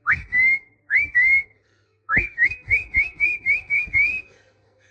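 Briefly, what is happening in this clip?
A person whistling a training phrase for parrots to copy.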